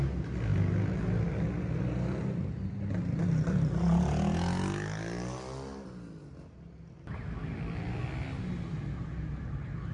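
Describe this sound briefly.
City street traffic: a steady low rumble of road vehicles.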